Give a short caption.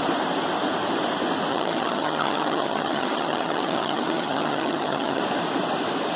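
Rocky forest stream rushing steadily over boulders and small rapids.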